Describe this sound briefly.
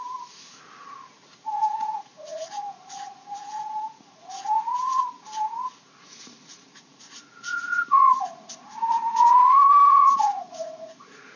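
A person whistling a wandering tune in short phrases, the pitch sliding up and down, with brief pauses between the phrases.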